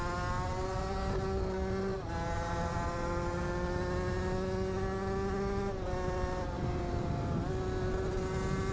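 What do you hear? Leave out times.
Two-stroke 50cc enduro motorcycle engine kitted to 80cc (Airsal cylinder, 24 mm PWK carburettor, SCR Corse expansion pipe) pulling hard through the gears: the engine note climbs in pitch and drops back at each upshift, several times.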